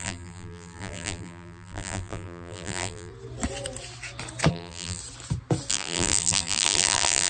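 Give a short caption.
A trading-card pack's wrapper being torn open and crinkled.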